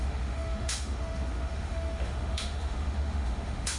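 BART train car running, heard from inside the car: a steady low rumble with a thin steady hum above it. Three sharp clicks come through, about a second in, past two and a half seconds, and near the end.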